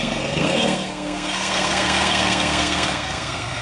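Small GX35 four-stroke brushcutter engine with a tiller attachment running under throttle. It revs up about half a second in, holds high revs steadily, then eases off near the end.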